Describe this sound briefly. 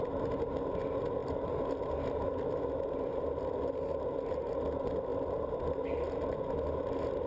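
Steady wind rush and tyre noise from a road bike rolling along asphalt, picked up by a handlebar-mounted GoPro camera.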